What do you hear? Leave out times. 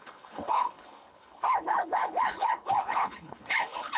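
Feral dog yelping and barking.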